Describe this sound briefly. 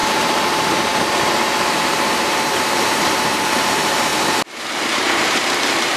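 Tractor-driven Heizohack wood chipper running flat out, chipping branches and blowing wood chips out of its discharge chute.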